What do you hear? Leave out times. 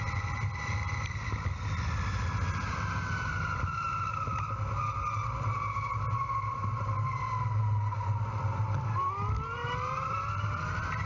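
Electric bike motor whining. Its pitch slides down and back up several times as the bike's speed changes, over a steady low rumble of wind and road on the camera microphone.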